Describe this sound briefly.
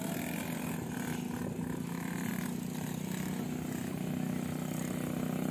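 Quad bike (ATV) engine running steadily close by, growing a little louder.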